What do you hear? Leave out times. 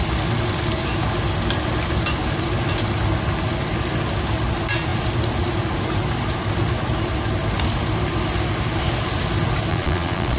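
Onions and tomatoes sizzling gently in oil in a stainless steel saucepan, with scattered sharp clicks of metal tongs against the pan.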